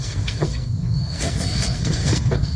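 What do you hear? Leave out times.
Hands working the nylon straps, buckle and padded fabric seat of a climbing treestand.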